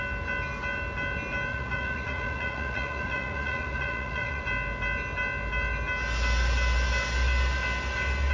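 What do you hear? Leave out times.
Coaster bi-level commuter train pulling out of the station, drawn by its EMD F59PHI diesel locomotive.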